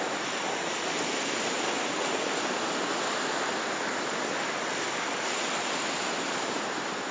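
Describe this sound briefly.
Small surf breaking and washing up a sandy beach.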